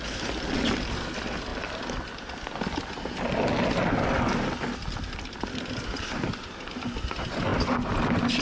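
Mountain bike riding along a dirt trail: steady rolling noise from the tyres on the ground, with knocks and rattles from the bike over rough spots, getting louder about halfway through and again near the end.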